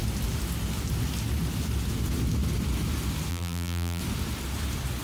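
Rain falling steadily, with a long low rumble of thunder from a nearby storm.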